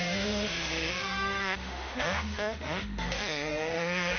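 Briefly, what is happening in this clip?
KTM 125 SX single-cylinder two-stroke motocross engine revving hard under a rider, its pitch rising and falling with every throttle blip and gear change.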